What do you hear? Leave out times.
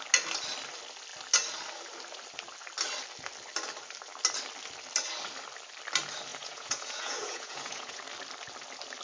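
Curry sizzling and bubbling in a metal wok.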